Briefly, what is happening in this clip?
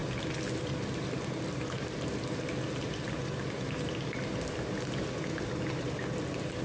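Chicken wings frying in hot oil in a skillet: steady sizzling with scattered sharp pops and crackles as the wings crisp.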